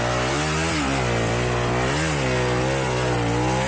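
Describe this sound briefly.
Adventure motorcycle engine revved hard under load while climbing a loose sand and rock slope.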